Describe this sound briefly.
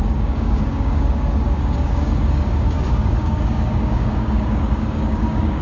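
Cabin noise inside a MAN A23 articulated city bus under way: the diesel engine and Voith automatic gearbox running under a steady low rumble, with road and tyre noise.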